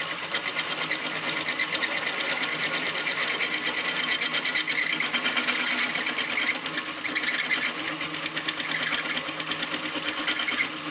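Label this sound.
drill press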